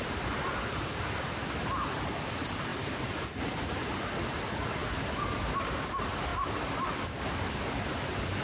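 Wild birds calling over a faint steady hiss: a few short high chirps with quick falling-then-rising slurs, from about three and a half seconds in, and a quick row of lower notes near the end.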